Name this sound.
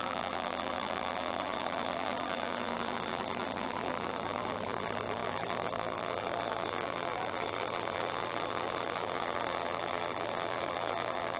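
race car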